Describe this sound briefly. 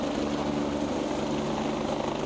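A BK 117 twin-turbine rescue helicopter running with its rotors turning as it sits on a grass field: a steady turbine whine over the regular beat of the main rotor.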